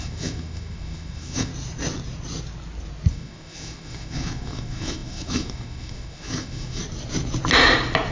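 Kitchen knife paring a strip of peel from a lemon on a wooden cutting board: faint scraping and slicing strokes, then late on one sharp knock on the board and a softer one just before the end.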